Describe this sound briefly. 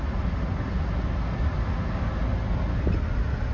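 Turbocharged pickup truck engine pulling hard at nearly full throttle, revs climbing from about 2,000 to 2,700 rpm as boost builds, with road noise, heard from inside the cab.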